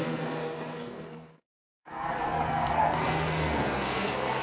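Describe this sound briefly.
OO gauge model Class 170 Turbostar train running along the track, a steady mechanical hum with several held tones.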